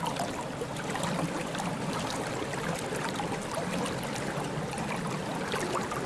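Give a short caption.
Running water of a small stream, trickling and gurgling steadily, with many tiny splashes.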